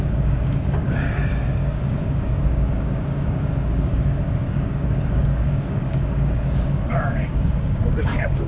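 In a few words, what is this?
grease gun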